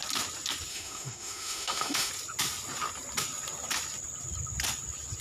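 Footsteps pushing through dry undergrowth, with about nine sharp snaps and crackles of twigs and dead leaves at irregular spacing. Under them is a steady high-pitched insect drone.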